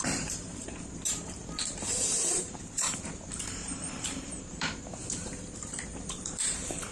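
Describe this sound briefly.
Close-miked mukbang eating of green mussels in spicy Padang sauce: wet chewing and biting, with many sharp clicks as the mussel shells are handled and pried apart.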